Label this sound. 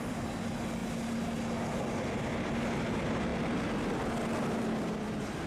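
diesel train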